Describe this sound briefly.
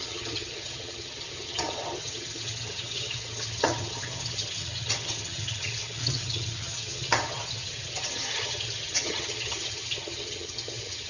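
Potato chunks frying in hot oil in a pan.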